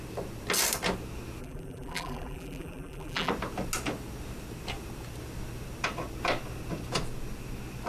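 Hand tools and stainless Allen-head fender bolts clicking and clinking against metal at a car's fender: about ten scattered sharp clicks, the loudest about a second in, over a steady low hum.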